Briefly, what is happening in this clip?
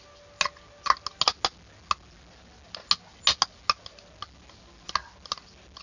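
Mouth sounds of someone eating agar jelly close to the microphone.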